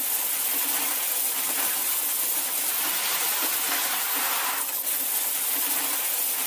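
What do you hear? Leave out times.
Coins pouring and clinking in a dense, continuous cascade.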